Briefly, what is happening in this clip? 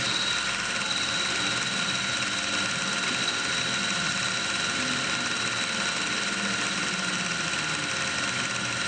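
Tormach PCNC 1100 spindle running with the Duality Lathe attachment while a turning tool makes a pass along a metal part, a steady machine whine with fixed high tones.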